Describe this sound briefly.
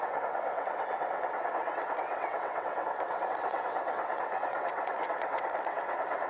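LGB large-scale model train's motor and wheels running along brass track, heard from a camera riding on the train: a loud, steady whirring with a fast, even flutter.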